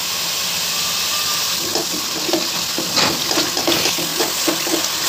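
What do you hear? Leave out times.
Tomato-and-spice masala frying (bhuna) in oil in a kadhai.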